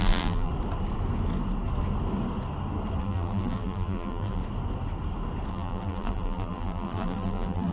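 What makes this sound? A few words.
tram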